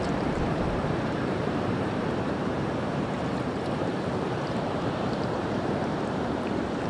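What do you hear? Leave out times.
Water sloshing and swirling around a person wading waist-deep through a shallow river mouth, with wind on the microphone.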